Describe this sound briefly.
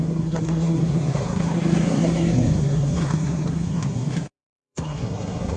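Passing road traffic.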